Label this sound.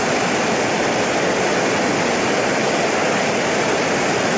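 rushing water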